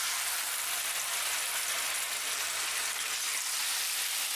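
Marinated chicken breast slices frying in shallow hot oil in a nonstick pan, with a loud, steady sizzle.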